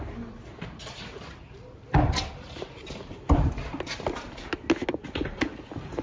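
A basketball bouncing hard on a concrete court: two loud thuds about a second and a half apart, then lighter taps and scuffs near the end.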